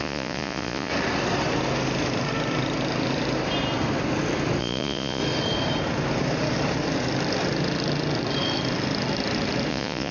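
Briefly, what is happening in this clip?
Motorcycle engine running steadily on the move, with wind and road noise. A few short high-pitched tones come and go over it.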